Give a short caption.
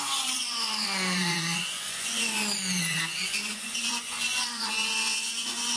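Dremel rotary tool whining as its bit cuts into the plastic wall of a Pelican case, the pitch dipping and rising repeatedly as the bit bears in and eases off.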